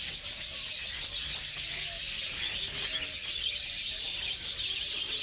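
A flock of lovebirds chattering, many birds chirping over one another in a continuous, dense, high-pitched twitter.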